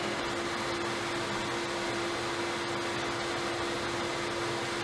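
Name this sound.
lathe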